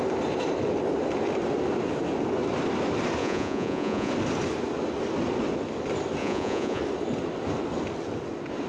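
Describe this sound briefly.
R62 subway car of a 3 express train running through a tunnel, heard from inside the car: steady running noise of steel wheels on rail with clattering over the rail joints.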